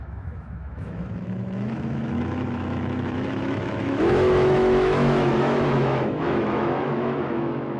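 Race cars passing at speed along the trackside fence: the engine noise builds and rises in pitch for a few seconds, is loudest about four seconds in, then eases off as they go by.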